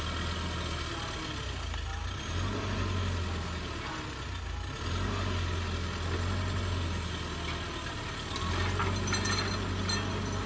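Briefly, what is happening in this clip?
Hydraulic excavator's diesel engine running steadily with a deep drone.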